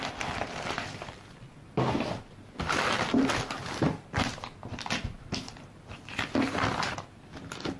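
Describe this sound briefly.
A plastic mailing bag crinkling and rustling in irregular bursts as it is handled and flattened, with a couple of sharper snaps that stand out as the loudest moments.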